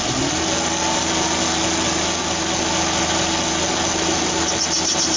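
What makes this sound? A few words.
lathe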